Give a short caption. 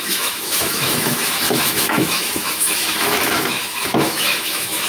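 A few soft knocks and clicks from handling the cracked plastic truck armrest and the steel console.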